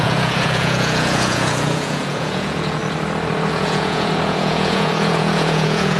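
A Hausmann 12 kW gasoline generator's twin-cylinder engine running steadily, with its air filter removed, as an even, low mechanical hum.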